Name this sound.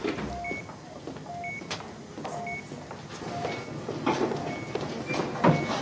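patient monitor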